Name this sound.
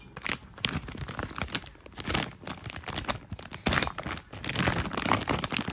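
plastic bag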